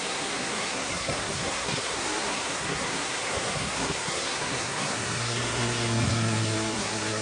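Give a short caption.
Whitewater rapids of a fast mountain stream rushing steadily over boulders, with gusts of wind buffeting the microphone now and then.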